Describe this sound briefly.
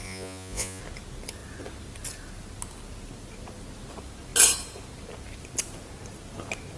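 Close-miked chewing of poha, flattened rice with crunchy sev, giving faint scattered crisp crunches.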